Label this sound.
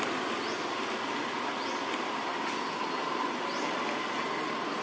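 outdoor ambience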